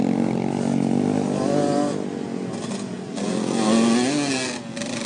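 Off-road motorcycle engines revving and easing off in turn, the pitch rising and falling with the throttle. It is loudest about three and a half seconds in, as a full-size dirt bike passes close.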